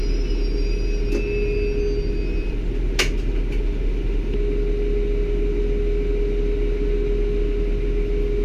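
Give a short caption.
LINT 41 diesel railcar heard from the driver's cab: a steady low engine rumble with a constant hum as the train slows and stands at a station platform.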